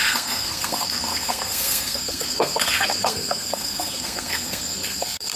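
Night insects chirring in a steady, high, even drone, with a few sharp clinks and knocks of dishes near the middle, the loudest about two and a half seconds in.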